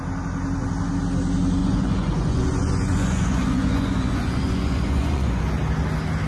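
Motor vehicle engine running with a steady low hum, growing louder through the middle and easing off slightly near the end.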